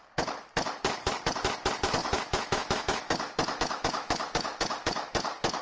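A rapid string of loud, sharp bangs, like gunfire or firecrackers, each with a short echoing tail. The first few come about every third of a second, then they quicken to about five a second and keep going without a break.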